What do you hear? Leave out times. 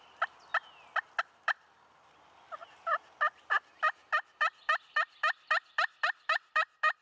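Wild turkey calling: a short run of sharp, loud yelps.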